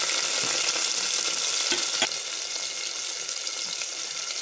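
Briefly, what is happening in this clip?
Onions and garlic frying in hot oil in an aluminium pressure cooker.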